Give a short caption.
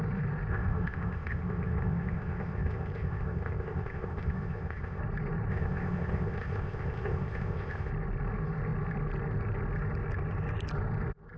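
Steady drone of wind and road noise on a bicycle-mounted action camera while riding along a highway shoulder.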